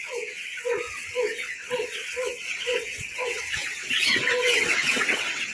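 A flock of broiler chicks peeping as a steady, dense chorus. A lower, short falling call repeats about twice a second through it.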